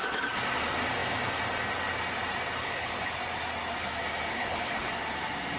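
2002 GMC Yukon's Vortec V8 cranking for about half a second, catching, and settling into a steady idle. It starts straight up with a newly fitted throttle position sensor.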